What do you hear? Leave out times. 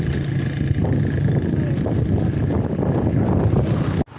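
Road traffic: motor vehicle engines running close by, motorcycles among them, with a steady engine hum and the hiss of a vehicle passing.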